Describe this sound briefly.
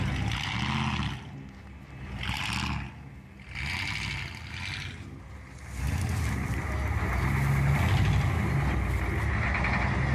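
Pickup truck engine revving in repeated surges as it rams and shoves an old sedan.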